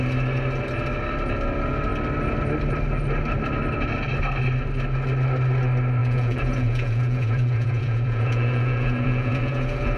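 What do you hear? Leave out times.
Peugeot 208 R2 rally car's 1.6-litre four-cylinder engine heard from inside the cabin, running hard at stage speed. The revs rise and fall through the gears.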